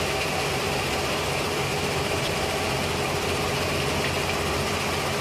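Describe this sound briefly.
Sand-making line machinery running: a steady mechanical drone of drive motors, a belt conveyor and a bucket-wheel sand washer.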